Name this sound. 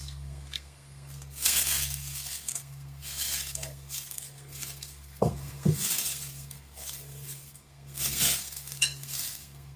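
plate and utensil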